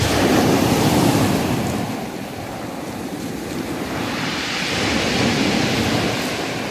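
Sea waves breaking on a pebble beach, their foam washing up over the stones. Two surges: a heavy one right at the start, then a second, hissier wash about five seconds in.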